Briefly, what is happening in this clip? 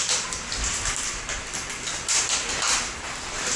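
Pocket bully puppies scuffling at play on concrete, chewing a plastic bottle and tugging a rope: a run of short, irregular scratchy scrapes and crinkles.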